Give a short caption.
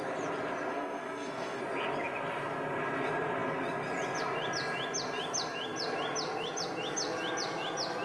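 A small songbird's rapid trills of high repeated notes in three runs.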